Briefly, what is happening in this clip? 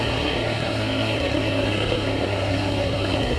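Yamaha XTZ 250 Lander's single-cylinder four-stroke engine running steadily as the motorcycle rides along a dirt road.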